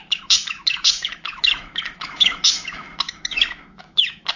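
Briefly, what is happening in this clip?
Budgerigars chattering: fast strings of short, high chirps and squawks.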